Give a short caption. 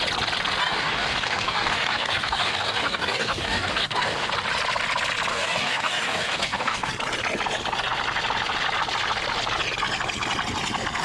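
Mud sucker running, its suction hose drawing muddy water out of a blocked drainage channel: a loud, steady rushing noise.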